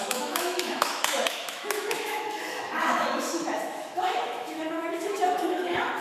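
Indistinct voices talking, with a quick, irregular run of sharp taps in the first two seconds.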